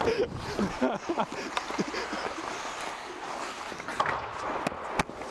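Ice-skate blades scraping and carving on rink ice, with players' voices calling out now and then. One sharp knock about five seconds in.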